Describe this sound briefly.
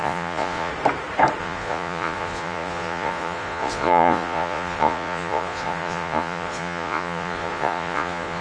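Black electrical tape being wrapped by hand around a wire joint: scattered light clicks and crinkles of the tape and fingers.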